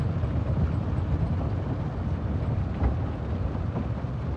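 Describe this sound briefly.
Stone crusher machine running with a steady low rumble.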